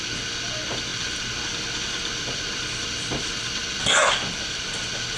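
A person sputtering out a sharp puff of breath about four seconds in, just after a handful of flour hits the face, over a steady faint hiss.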